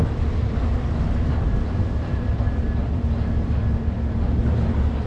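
Marine engines and machinery running with a steady low rumble and a faint, even hum over it.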